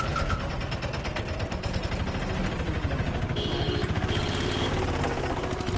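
Road traffic with a rapid, rattling engine running, growing louder about four seconds in as a high whine joins.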